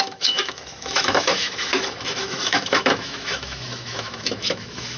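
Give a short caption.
Irregular metallic clinks, knocks and rattles of hand tools, hose clamps and intercooler piping being undone and pulled free.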